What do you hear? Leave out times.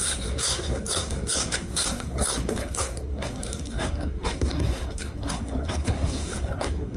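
Close-up eating sounds.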